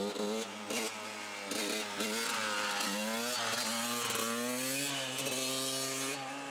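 TM 125cc two-stroke dirt bike engine revving in a few quick blips, then held at steady high revs while the bike is ridden on its back wheel in a wheelie.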